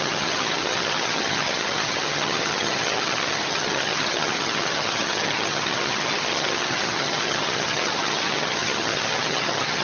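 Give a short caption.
South Fork Skokomish River flowing, a steady rush of water.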